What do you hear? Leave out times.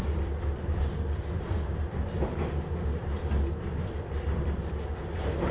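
ČSD class EM 29.0 electric rack-railway unit running along the narrow-gauge track, heard from inside the driver's cab: a steady low rumble with a faint hum and scattered clicks of the wheels on the rails.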